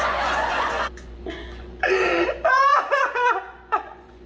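A young girl laughing hard: a loud, breathy burst at first, dying down about a second in, then breaking out again in rising and falling laughs.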